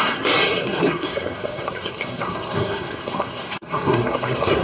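A steel plate used as a lid clanks against the wok about half a second in, then the curry gravy simmers with a soft, wet bubbling.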